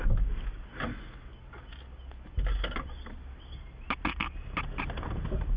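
Knocks and clatter inside a small car as its driver's door is opened, over a low rumble.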